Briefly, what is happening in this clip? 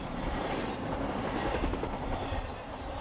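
Long freight train rolling past at close range, its cars' wheels clicking over rail joints with steady rumbling and some wheel squeal.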